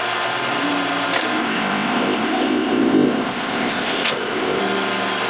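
A power drill whirring at varying speed for a few seconds, with a sharp knock about three and a half seconds in.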